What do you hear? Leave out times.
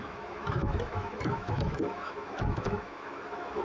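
Typing on a computer keyboard: irregular runs of keystrokes with dull thumps.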